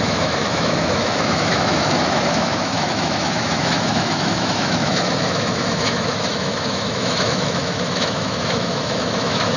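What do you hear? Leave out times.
Tractor-mounted Vikas 325 mini combine harvester running steadily while cutting and threshing wheat: the tractor engine under load together with the whir of the header and threshing drum.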